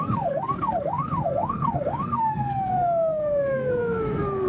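Police patrol car siren going up and down about twice a second, then switching a little over two seconds in to one long slowly falling tone, over the car's engine and road noise.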